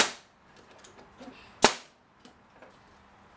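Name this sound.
nail gun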